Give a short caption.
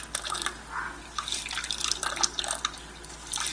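Coffee trickling and dripping from the spout of a Cuisinart SS-15 single-serve brewer into a ceramic mug, with many small irregular drips over a low machine hum.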